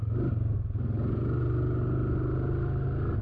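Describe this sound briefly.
A 2012 Honda Foreman ATV's single-cylinder engine running under way on a sandy trail. The engine note rises and falls as the throttle changes, with occasional sharp knocks.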